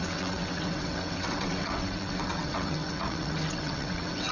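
Prawn stir-fry sauce simmering and bubbling in a frying pan as a spoon stirs it, with a few light scrapes of the spoon, over a steady low hum.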